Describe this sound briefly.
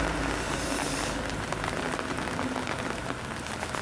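A BR 50 class 2-10-0 steam locomotive standing with steam up, giving off a steady hiss with a low rumble now and then.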